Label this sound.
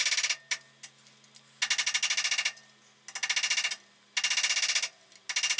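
cape chisel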